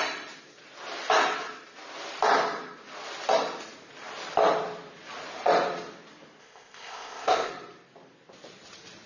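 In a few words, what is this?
squeegee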